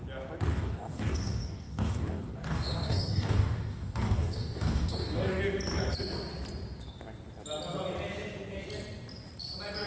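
A basketball game on a hardwood gym floor: the ball bouncing in repeated thuds and sneakers squeaking in short high chirps, with players' voices, all echoing in a large hall.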